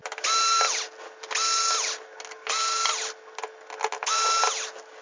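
Cordless drill/driver backing out four screws one after another: four short runs of motor whine, each spinning up, holding steady for under a second, then winding down, with short pauses between.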